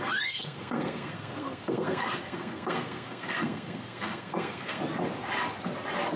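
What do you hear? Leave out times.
Baby macaque giving short, high, squeaky calls that rise and fall, a few times, over the knocking and clatter of a plastic toy dump truck being pushed across a wooden table.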